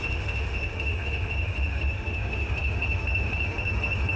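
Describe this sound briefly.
Crickets or other insects trilling in one steady, rapidly pulsing high note, over a continuous low rumble.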